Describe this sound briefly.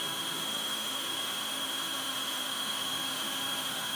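Spindle of a 1310 CNC engraver running with a steady high whine while a small end mill dry-cuts a brass plate.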